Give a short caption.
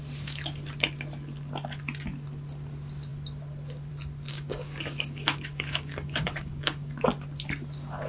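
Close-miked biting and chewing of a strawberry-topped chocolate doughnut: irregular short wet mouth clicks and smacks throughout. A steady low hum runs underneath.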